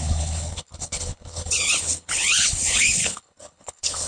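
Boxer puppies squealing in play while tugging on a plush toy: a run of short, high, rising-and-falling squeals from about one and a half seconds in to just past three seconds.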